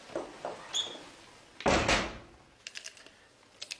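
A door slams shut about two seconds in. Then come quick, light clicks as small tablets rattle out of a plastic pill bottle into a hand.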